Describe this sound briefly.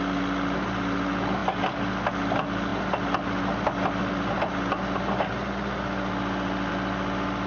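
Case 580C backhoe running steadily while its backhoe arm digs and pries at a tree stump. The engine note changes several times as the hydraulics work.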